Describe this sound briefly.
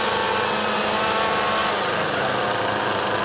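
Several two-stroke chainsaws running at once, their engine notes wavering up and down.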